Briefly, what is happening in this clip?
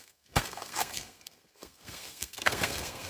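Plant stems and leaves being broken, torn and handled.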